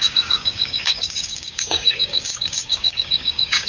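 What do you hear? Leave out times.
A night chorus: one high-pitched call pulsing rapidly and without a break.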